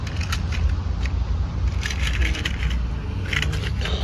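Handling noise: scattered light clicks and crunches over a steady low rumble.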